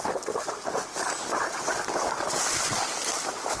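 Footsteps of a person walking quickly along a forest trail, with leaves and plant stems rustling and brushing as he pushes through the undergrowth.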